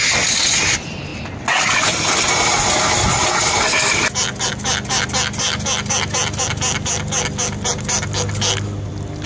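Water jetting from a garden hose nozzle onto a bare aluminium engine block, a steady hiss with a brief break about half a second in. About four seconds in, a hand trigger spray bottle is pumped rapidly, about five squirts a second for some four seconds, spraying cleaner onto an intake manifold, with one last squirt near ten seconds.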